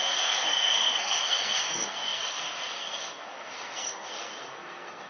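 Sound Transit Link light rail train passing, its wheels squealing in a steady high whine that fades as the train moves away and dies out about three seconds in.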